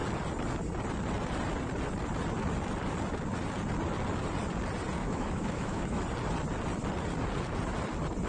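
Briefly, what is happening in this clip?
Steady wind buffeting the microphone, held out of a moving passenger train, over the train's running noise on the track.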